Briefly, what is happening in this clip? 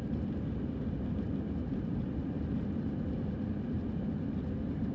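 Airbus A320's twin turbofan engines at takeoff thrust, heard from inside the cabin over the wing.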